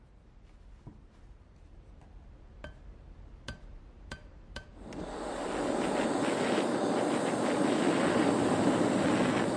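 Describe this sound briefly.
Abrasive rasping and rubbing, as in filing or sanding a workpiece.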